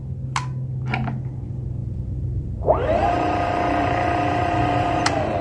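Electric skateboard's dual brushless DC hub motors spinning the wheels under the remote's throttle: a few light clicks, then about halfway through a whine that rises quickly, holds steady for a couple of seconds, and winds down after a sharp click near the end as the brake is applied.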